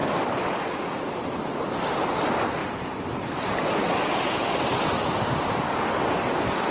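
Ocean waves washing, an even rushing noise that swells briefly about two seconds in.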